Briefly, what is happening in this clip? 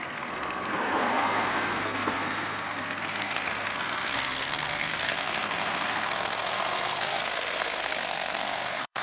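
Motor vehicle engine passing on the road.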